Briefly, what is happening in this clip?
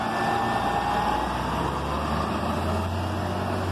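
A 2016 New Flyer XN40 bus, powered by a Cummins Westport ISL-G natural-gas engine through an Allison B400R automatic transmission, pulling away from a stop and accelerating.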